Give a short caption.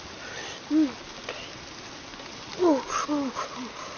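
Short low hooting calls, each rising and falling in pitch.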